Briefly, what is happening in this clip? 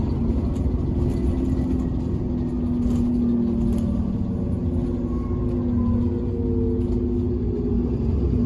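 Interior sound of an ADL Enviro 400 double-decker bus on the move: its diesel engine and ZF automatic gearbox running as a steady low rumble under the floor.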